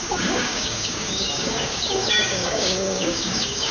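Birds calling: a run of short, falling chirps, high-pitched and repeated, over lower clucking calls.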